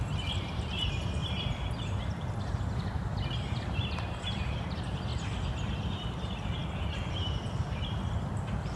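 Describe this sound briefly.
A puppy galloping and scrambling about on grass, its paws thudding in an uneven rhythm, over a steady low rumble on the microphone.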